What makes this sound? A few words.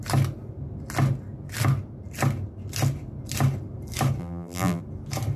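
knife chopping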